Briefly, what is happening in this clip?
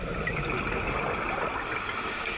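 Scuba diver breathing underwater through a regulator.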